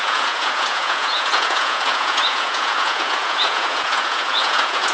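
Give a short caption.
Steady rain pattering, a constant hiss dotted with fine ticks.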